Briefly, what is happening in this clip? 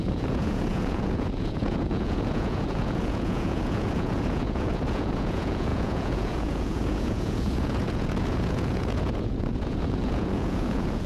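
Loud, steady wind noise from freefall airflow buffeting a skydiver's body-worn camera microphone, heaviest in the low end.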